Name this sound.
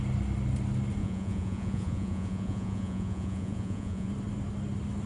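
motor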